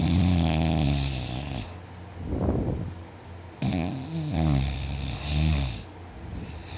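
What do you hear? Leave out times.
A woman snoring very loudly in deep sleep.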